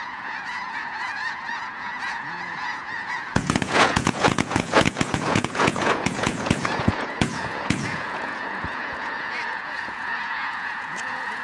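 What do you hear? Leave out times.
A large flock of snow geese calling continuously overhead, a dense chorus of honks and yelps.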